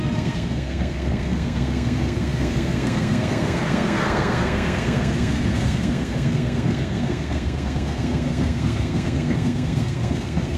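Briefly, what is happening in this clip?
Passenger coaches of an intercity express train running past at speed on the adjacent track: a loud, steady rumble with wheels clattering over the rail joints.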